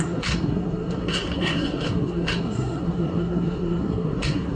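Light clinks of the steel knife liners and small parts against a stainless steel parts dish as they are handled, scattered through, with two sharper clinks near the end.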